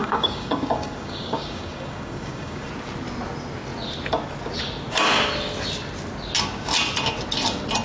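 Metal clinks and knocks as a toothed camshaft pulley is fitted onto the camshaft of a VAZ 2110 16-valve engine and its bolt started by hand. One sharp knock stands out a little under five and a half seconds in, followed by a run of small clicks near the end.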